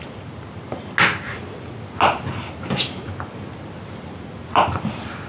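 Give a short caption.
Kitchen knives cutting boiled potatoes and knocking on wooden cutting boards: about five sharp, irregularly spaced knocks.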